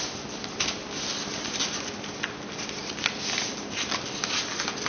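A sheet of paper being folded and creased flat by hand: irregular paper rustling with scattered short, sharp crinkles.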